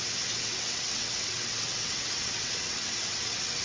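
Ground beef sizzling steadily as it fries in a pan on the stove, an even hiss with a low hum underneath.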